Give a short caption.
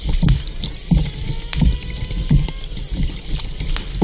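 Wooden paddle strokes in seawater beside a sit-on-top kayak.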